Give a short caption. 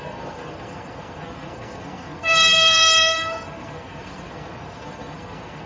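Philippine National Railways train sounding its horn over a steady running rumble.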